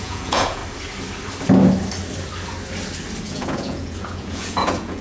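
Metallic clicks and clinks at a front door as it is being unlocked, with one heavy thump nearly two seconds in.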